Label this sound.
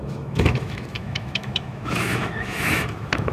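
hand handling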